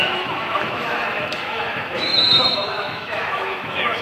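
Players shouting and calling over one another in a large, echoing hall, with thuds of dodgeballs being thrown and hitting, and a short shrill high note a little after two seconds in.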